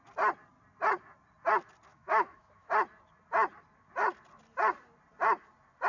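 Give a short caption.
Dog barking steadily at the helper in the blind, the hold-and-bark of IGP protection work, which signals that the dog has found and is holding the helper.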